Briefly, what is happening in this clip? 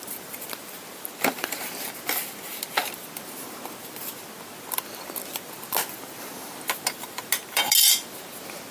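Wooden rubber stamps and a small plastic ink pad handled on a craft table.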